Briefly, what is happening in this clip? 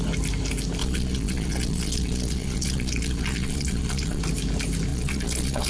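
A Maltipoo licking and eating soft-boiled egg yolk from a half shell held in a hand: faint, wet licks and smacks, many small irregular clicks.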